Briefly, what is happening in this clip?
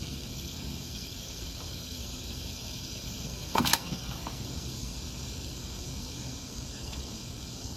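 Hands working spark plug wire boots loose at the back of a minivan's V6 engine, which is not running: scattered small clicks and rubbing over a steady background hiss.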